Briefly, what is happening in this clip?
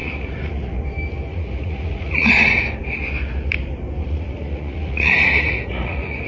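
A man breathing hard from the effort of fast push-ups.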